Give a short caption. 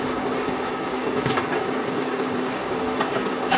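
Induction cooktop humming steadily with a pan of crabs simmering in coconut milk on it. A few soft clicks and pops come from the pan.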